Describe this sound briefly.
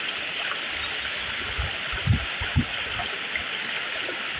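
Shallow stream running over rocks: a steady rush and ripple of water.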